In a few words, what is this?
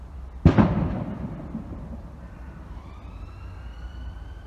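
siren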